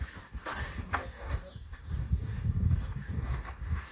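Footsteps crunching on a dirt and gravel trail, with irregular steps and a low rumble underneath.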